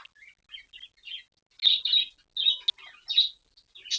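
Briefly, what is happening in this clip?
Indian ringneck parakeets making a string of short, high chattering calls and chirps as a pair mates.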